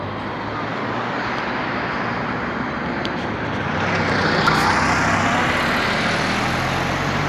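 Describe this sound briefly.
Street traffic: steady road noise.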